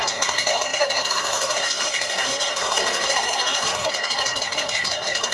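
A cowbell rung rapidly and without a break, a fast metallic clatter with a steady ringing pitch, over crowd voices in the stands.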